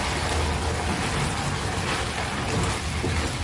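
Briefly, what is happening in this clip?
A silicone spatula stirring prawn chili fry in a non-stick frying pan: soft, faint scraping and squelching of the food over a faint even hiss.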